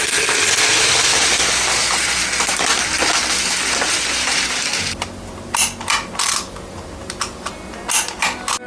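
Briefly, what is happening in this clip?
Jasmine rice and other dry grains poured from packets into glass storage jars, a rushing hiss of grains sliding onto glass that comes and goes.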